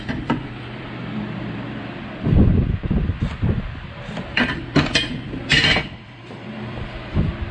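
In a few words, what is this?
circular saw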